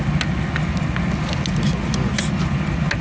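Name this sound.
screwdriver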